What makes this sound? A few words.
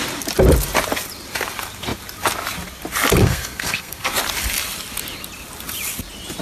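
timber beam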